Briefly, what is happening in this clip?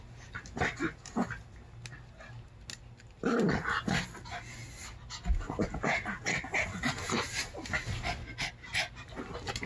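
Two small dogs play-wrestling in a fabric pet bed.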